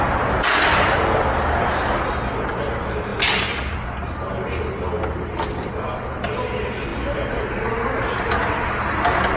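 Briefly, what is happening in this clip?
Hand tools clicking and knocking on metal fittings in a car's engine bay during a brake master cylinder replacement. There are a few sharp clicks.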